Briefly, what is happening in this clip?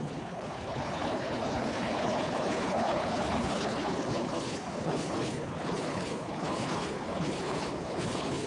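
Container freight train running past at speed, its wheels clattering rhythmically over the rail joints with a heavy rumble.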